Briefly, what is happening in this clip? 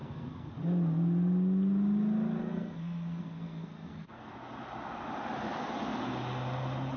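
Sports cars accelerating away and driving past on a road. First an engine revs up hard in two quick rising pulls.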